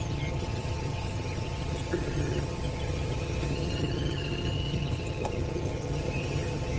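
Bush ambience: a low steady rumble with faint bird chirps, a longer rising-and-falling call around the middle, and a low buzzing tone that comes and goes twice.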